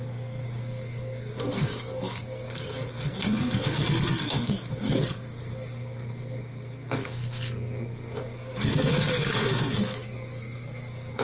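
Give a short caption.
Sewing machine stitching in short runs.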